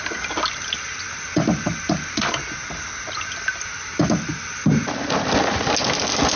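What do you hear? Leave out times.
Scattered small clicks of bits dropping into a toilet bowl.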